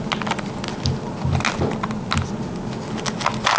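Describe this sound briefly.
Young monkey handling and gnawing a yellow plastic toy plane filled with candy balls: irregular clicks, taps and crinkly rustles of plastic.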